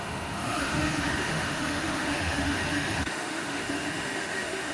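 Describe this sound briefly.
Handheld hair dryer running steadily, blowing on wet hair.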